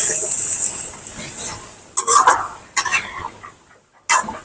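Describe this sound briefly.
Metal spatula scraping and clanking against a metal karai (wok) as water lily stems and prawns are stir-fried, with spells of sizzling from the hot pan. There are several sharp knocks of the spatula on the pan rim between the scraping strokes.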